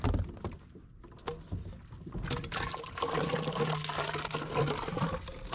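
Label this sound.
water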